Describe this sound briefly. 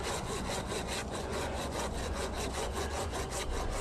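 Oregon 13-inch curved Japanese high-carbon steel pruning saw cutting through a tree branch by hand, in a quick, even rhythm of back-and-forth strokes. The saw's teeth bite mainly on the pull stroke.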